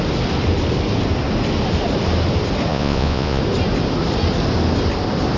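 Loud, steady rush of water, with a low rumble from wind buffeting the microphone.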